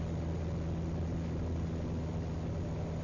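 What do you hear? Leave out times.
Piston engine and propeller of a Jabiru LSA-55 light aircraft running at cruise power in flight, heard inside the cockpit as a loud, steady drone with rushing air noise.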